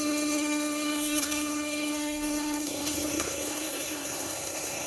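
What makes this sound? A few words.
hydraulic baler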